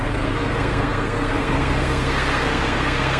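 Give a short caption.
Volvo articulated dump truck's diesel engine running as the truck drives on a haul road: a steady low drone whose pitch shifts a few times, with tyre and road noise.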